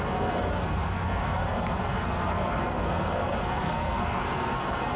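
Jet kayak's motor running steadily while the kayak moves across the water.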